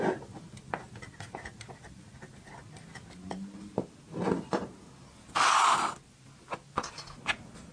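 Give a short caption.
Aerosol spray can sprayed through a thin straw nozzle onto a rusted revolver, in many short hissing bursts with a few longer ones, soaking the rusted parts.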